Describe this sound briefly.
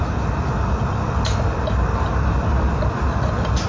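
A handful of sharp, irregularly spaced metal clicks as reed valve blocks and other parts are handled around the crankshaft of a Mercury 650 outboard power head, over a steady low background rumble.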